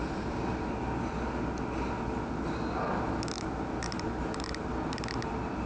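Mitutoyo 1–2 inch micrometer's thumb ratchet clicking, in a few short bursts of faint clicks in the second half, as the spindle is run closed on the 1-inch setting standard for a final check of the calibration.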